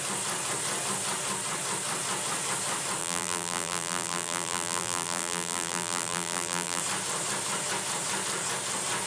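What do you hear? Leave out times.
Hightex 7273PLK automatic rope bar-tacking machine running at speed, stitching a bar tack through two thick ropes with a fast, even stitching rhythm.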